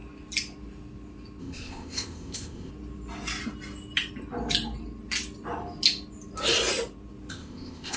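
Steel spoon scraping and clinking against a stainless-steel plate as rice and curry are mixed and scooped, with wet chewing and mouth sounds in between, about a dozen short irregular sounds in all. A faint steady hum lies underneath.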